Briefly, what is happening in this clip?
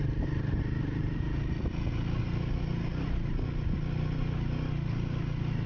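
Royal Enfield Himalayan 450's single-cylinder engine running steadily while the motorcycle is ridden along at an even pace.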